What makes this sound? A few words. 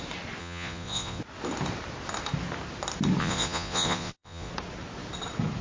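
clicks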